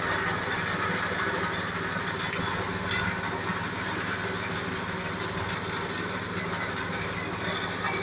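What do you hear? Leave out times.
Feed milling machine running steadily: a constant motor hum with a dense rushing grinding noise over it.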